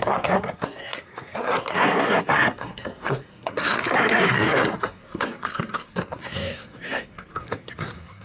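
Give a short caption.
Hands handling and opening toy-car packaging: irregular clicks, scrapes and rustling bursts, mixed with knocks from the hand-held phone being moved.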